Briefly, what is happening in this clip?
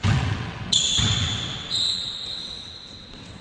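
A volleyball being struck and bouncing in a gym.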